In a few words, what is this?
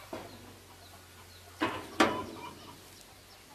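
wrench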